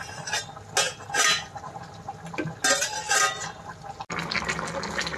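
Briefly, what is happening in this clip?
A metal spoon clinks and scrapes against a metal plate and pot in several sharp strikes as pieces of food are pushed into the pot.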